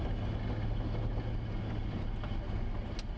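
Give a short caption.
Car engine and tyre noise while driving slowly in town traffic: a steady low rumble.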